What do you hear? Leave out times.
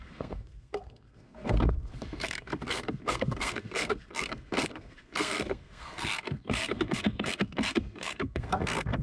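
Quarter-inch ratchet with an 8 mm socket clicking in quick repeated strokes as the bolts holding a blower motor are tightened. A few knocks of parts being handled come first.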